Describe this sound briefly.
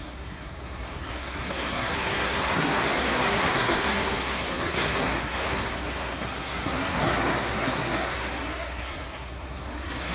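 Small surf waves breaking and washing up a sand-and-pebble beach.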